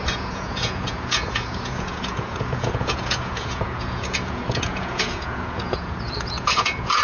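Light metal clicks and taps, scattered and irregular, as the plates and pot-support ring of a Honey Stove, a folding stainless-steel wood-burning camp stove, are handled and fitted together. Two louder bursts of noise come near the end.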